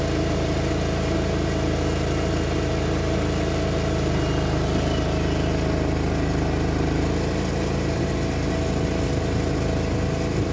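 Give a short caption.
Greens mower's small petrol engine running steadily while mowing, its note shifting slightly a few times.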